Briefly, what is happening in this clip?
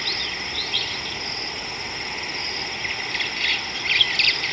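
Wild birds chirping in short, scattered calls over a steady high insect drone and low outdoor background noise.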